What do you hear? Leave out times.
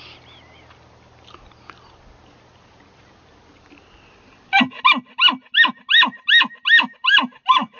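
Elk calls made with a mouth reed blown into a Nalgene bottle used as a makeshift bugle tube.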